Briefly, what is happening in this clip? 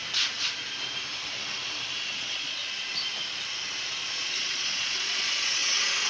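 Model diesel locomotive with its coaches running on a model railway track: a steady whirring hiss of motor and wheels, with a few scattered short clicks.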